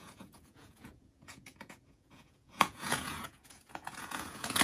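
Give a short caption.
Cardboard shipping box being opened.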